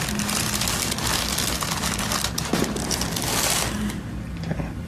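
Paper headrest cover crinkling and rustling under a patient's head as a chiropractor's hands hold and shift her head and jaw, with a faint steady hum beneath.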